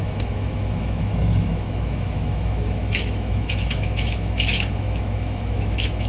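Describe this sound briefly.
Scattered light metallic clicks and taps of small repair tools and phone parts being handled and set down on the mat.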